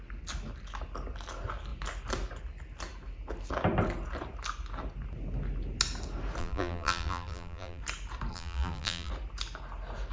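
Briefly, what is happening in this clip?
Close-up eating sounds: chewing and wet lip-smacking while eating chicken curry with rice by hand, with many sharp mouth clicks spread irregularly throughout.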